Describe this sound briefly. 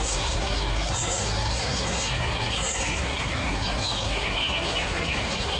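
Many small songbirds chirping and singing in a continuous chorus of short, high calls, over a steady low rumble of wind on the microphone.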